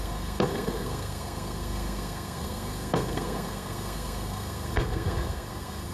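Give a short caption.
Aerial firework shells bursting high overhead: about eleven sharp bangs at uneven intervals, with a low rumbling echo after the last few.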